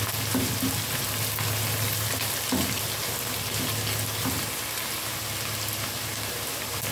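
Chopped onions sizzling in hot oil in a coated frying pan as they cook toward browning. A silicone spatula stirs them, giving small scrapes and taps.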